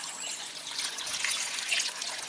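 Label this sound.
pouring water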